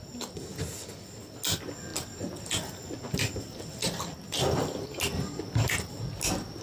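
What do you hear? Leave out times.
Close-miked chewing and lip smacking while eating rice and boiled pork by hand.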